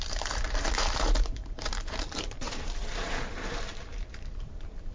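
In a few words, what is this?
card pack wrapper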